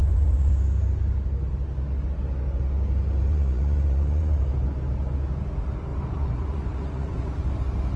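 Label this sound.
truck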